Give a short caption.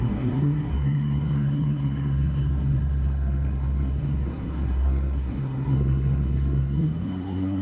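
Turbocharged Mitsubishi car engine running under way, heard from inside the cabin.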